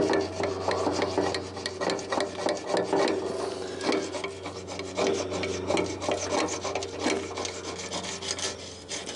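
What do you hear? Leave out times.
Rusty steel release-valve fitting being wound out of an old hydraulic engine crane's pump housing with locking pliers: irregular grating scrapes and clicks of rusted metal turning against metal, with a few sharper knocks.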